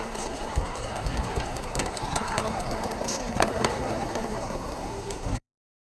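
Gauge 1 live steam GWR 14xx tank locomotive and its coach running on the track: a steady mechanical clatter with scattered clicks. The sound cuts off suddenly near the end.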